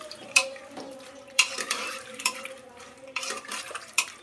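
Spoon stirring soaked chickpeas with chopped vegetables and water in a metal pressure cooker, scraping through the wet mix and clinking sharply against the pot's side several times, leaving a faint ring from the pot.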